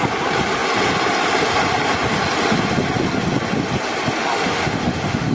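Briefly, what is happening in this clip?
Floodwater rushing over a submerged road in white-water rapids.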